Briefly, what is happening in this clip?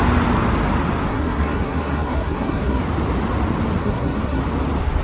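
Street traffic noise.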